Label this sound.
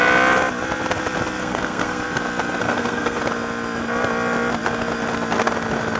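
motorcycle engine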